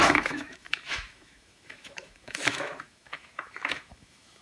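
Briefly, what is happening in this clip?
Thin plastic icing bag crinkling and rustling in irregular bursts as crushed Orbeez are scooped into it, with a few sharp knocks of a small plastic cup.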